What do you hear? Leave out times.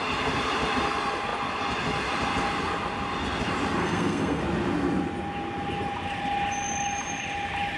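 Harmony Great Wall (Hexie Changcheng) diesel multiple unit passing over a level crossing, its wheels rattling and clacking over the rails.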